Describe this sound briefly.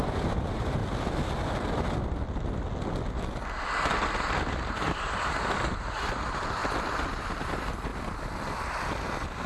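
Road and wind noise heard from inside a car driving on a wet highway: a steady rushing hiss of tyres and air.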